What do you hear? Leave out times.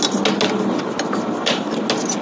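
A paintbrush working a coating over a metal fuel sending unit: faint brushing.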